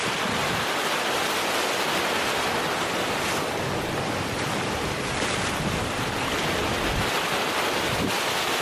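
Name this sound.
ocean waves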